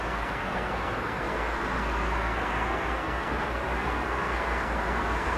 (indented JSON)
{
  "title": "Żołnierska, Olsztyn, Poland - Obserwatorium - Wschód",
  "date": "2014-06-03 16:53:00",
  "description": "Recorded during audio art workshops \"Ucho Miasto\" (\"Ear City\"):",
  "latitude": "53.77",
  "longitude": "20.49",
  "altitude": "141",
  "timezone": "Europe/Warsaw"
}